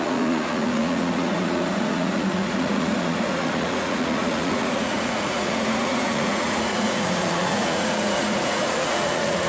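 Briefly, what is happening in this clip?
John Deere Pro Stock pulling tractor's turbocharged diesel engine under full load pulling the sled.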